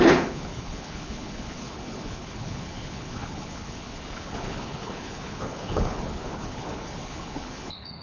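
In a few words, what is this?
rain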